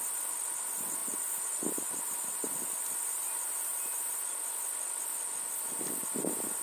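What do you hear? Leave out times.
Insects in the grass chirring in one steady high-pitched trill.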